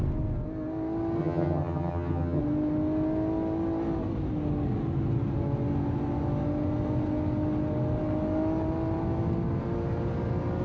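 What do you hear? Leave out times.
Lamborghini Aventador S's V12 engine heard from inside the cabin at track speed, pitch climbing under acceleration with several sudden drops at gear changes.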